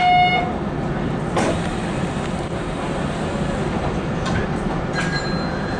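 A brief pitched toot at the very start, then the steady low rumble of a Hanshin 5550 series electric train car running slowly on the rails, heard from the driving cab, with a few faint clicks.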